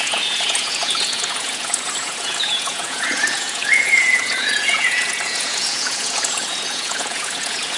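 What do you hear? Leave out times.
Water trickling steadily, with short high chirps of small birds calling here and there over it.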